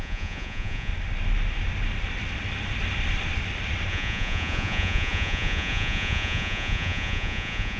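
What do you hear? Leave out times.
Snowboard sliding and scraping over groomed snow, with wind buffeting the microphone.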